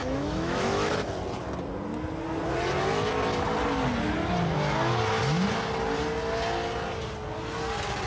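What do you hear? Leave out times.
Two drift cars running in tandem, one of them a turbocharged 1.5JZ-swapped Nissan S13. Their engines rev up and drop off again and again through the drift, over tyres screeching in repeated bursts as they slide.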